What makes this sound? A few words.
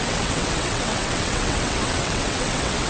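noise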